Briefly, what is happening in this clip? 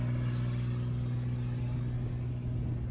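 A motor engine droning steadily at one low pitch.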